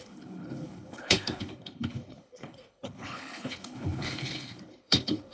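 Chuck key turning in a Myford lathe's three-jaw chuck, tightening the jaws on a steel bolt: quiet metal clicks and scraping, with a sharp clink about a second in and a few more near the end.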